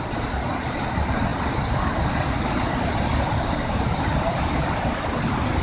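Steady rushing of a waterfall, along with the water spilling over a low weir at its foot.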